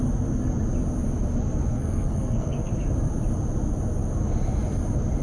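Outdoor ambience: a steady low rumble under a continuous high-pitched insect drone, with a few faint chirps about two and a half seconds in.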